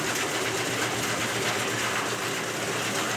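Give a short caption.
Paras 3 HP single-phase electric chaff cutter running, its blade wheel chopping dry fodder stalks fed into it in a loud, continuous chopping racket over the machine's steady hum.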